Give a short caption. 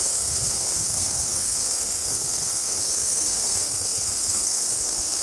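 Steady, high-pitched hiss of a cicada chorus from the bush, over the low rush of the river.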